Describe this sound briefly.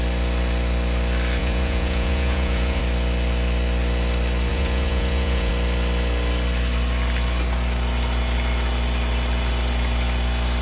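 Sachet counting machine running: its rotary bowl feeder and conveyor motors give a steady hum with several steady tones.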